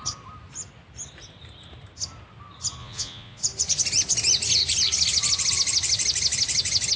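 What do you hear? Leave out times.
Sogon (brown-throated sunbird) calling: rapid high chirps and short trills in bursts.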